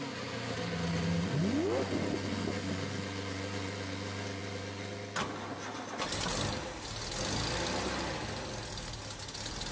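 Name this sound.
car engine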